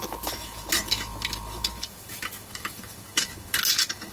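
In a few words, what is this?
nuts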